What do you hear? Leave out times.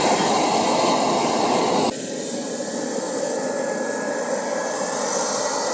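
Xicoy X-45 model turbine jet engine in an RC Freewing F-22.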